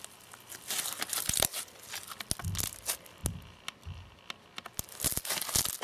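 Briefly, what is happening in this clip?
Clear foam slime packed with foam beads, squeezed, poked and kneaded by hand.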